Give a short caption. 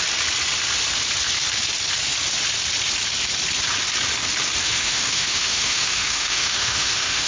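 Heavy rain pouring down, a steady loud hiss, with water spilling over a roof gutter that is clogged and overflowing.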